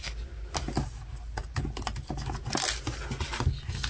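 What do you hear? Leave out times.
Paper banknotes rustling and a clear plastic cash envelope crinkling as bills are handled and slid in and out of it, with scattered sharp crackles.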